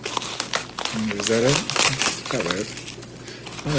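Plastic bubble wrap and a padded mailer crinkling as the wrapping is pulled out by hand, in short irregular rustles that are loudest around the middle.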